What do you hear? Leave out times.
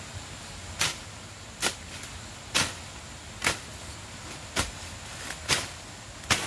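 A bladed hand tool chopping into soil and undergrowth in short, sharp strikes.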